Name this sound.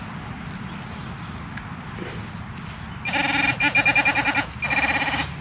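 pinpointer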